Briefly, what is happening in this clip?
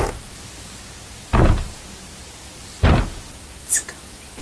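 A locked wooden door being pounded from the other side.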